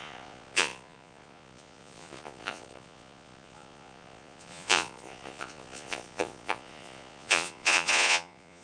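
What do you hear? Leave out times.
Seized top transmission-to-engine bolt on a Mazda RX-8 cracking as it breaks loose under a breaker bar on a long run of extensions: a series of sharp metallic cracks and clicks.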